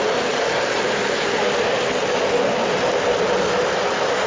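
O-gauge model train running close by on three-rail track: a steady mechanical whir of motor and gears with the rolling of wheels on the rails.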